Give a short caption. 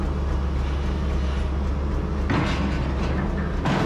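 Lonking CDM6225 crawler excavator's diesel engine running steadily as the hydraulics swing and lift the boom and bucket.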